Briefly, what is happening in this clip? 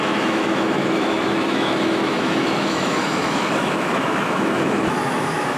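Rotary drum compost sieve (trommel screen) running: its drive motor and the turning perforated steel drum make a steady, loud mechanical noise as compost tumbles through the mesh.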